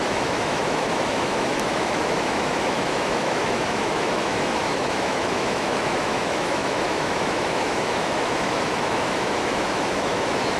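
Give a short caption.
River rapids rushing steadily: a constant, even wash of white water pouring over rocks.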